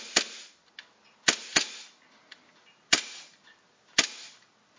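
Tokyo Marui Hi-Capa gas blowback airsoft pistol firing, each shot a sharp crack as the slide cycles: two quick double taps, then three single shots about a second apart.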